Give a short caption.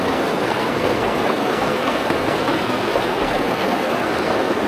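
Mountain stream rushing steadily over rocks.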